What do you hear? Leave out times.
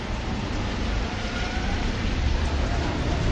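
Heavy rain pouring onto a wet street while three-wheeled auto-rickshaws drive past, their small engines running under the steady hiss of the rain.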